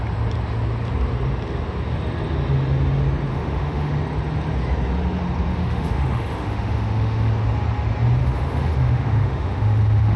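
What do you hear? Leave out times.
Outdoor city ambience: a continuous low rumble that swells and fades unevenly.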